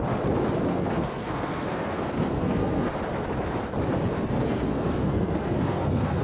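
Wind blowing hard across the camera's microphone, a loud steady rush that drops out for an instant near the end.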